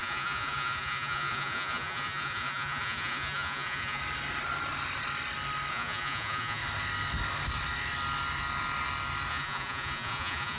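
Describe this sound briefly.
Phisco RMS8112 rotary electric shaver with three double-track heads running at a steady, quiet high hum, its heads working through foam and stubble on the face.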